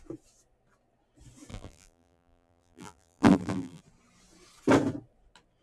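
Cardboard hobby boxes of trading cards being handled and set down on a table: a few light bumps, then two loud thumps about a second and a half apart.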